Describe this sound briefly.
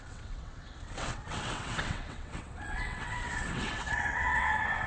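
A rooster crowing.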